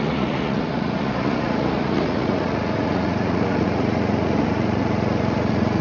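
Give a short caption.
Riding lawn mower's 17.5 hp Briggs & Stratton engine running.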